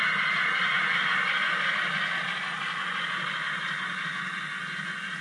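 Long HO scale model freight train rolling along the layout track, a steady rushing wheel-on-rail noise that slowly fades as the train moves away.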